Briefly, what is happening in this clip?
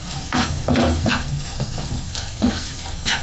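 A wooden spatula stirring and scraping fried onions and ground spices around a non-stick pan: a faint, irregular run of soft taps and scrapes.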